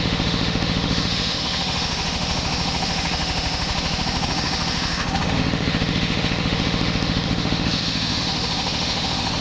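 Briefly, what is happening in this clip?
Homemade belt-driven table circular saw running steadily while ripping jackfruit wood into boards. A hissing whine from the blade in the wood swells and fades several times as successive cuts are fed through.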